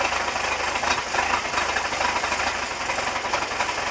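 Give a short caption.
1986 Ford F-350's engine idling shortly after a cold start in sub-zero cold.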